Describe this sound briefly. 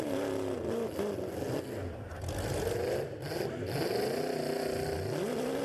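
Demolition derby car's engine, exhausting through two open stacks straight up through the hood, revving hard and backing off again and again as the car is driven.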